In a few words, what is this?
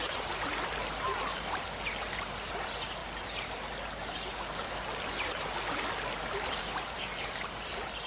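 water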